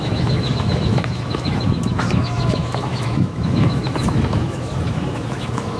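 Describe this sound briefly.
Tennis balls struck by racquets in a rally on an outdoor hard court.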